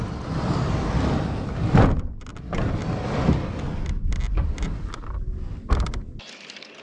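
Plastic fishing kayak hull scraping and grinding over a gravel ramp as it is pushed along, heard through a camera mounted on the kayak, in uneven surges. It stops abruptly near the end.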